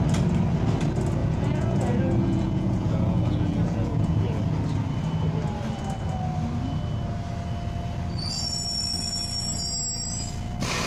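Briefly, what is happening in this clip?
Interior noise of an Irisbus Citelis 10.5 m CNG city bus under way: a steady rumble of engine and road.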